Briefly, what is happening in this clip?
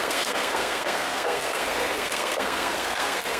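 Steady rain falling on a puddle and wet fallen maple leaves.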